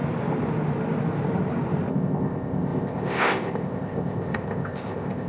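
A fishing vessel's engine drones steadily under the rush of storm seas. Nearly three and a half seconds in, a brief loud rushing hiss comes as a wave breaks over the bow.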